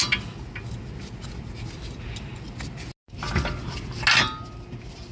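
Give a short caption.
Scattered metallic clinks and knocks of steel parts and tools as a front CV axle's splined outer end is worked out of the steering knuckle hub.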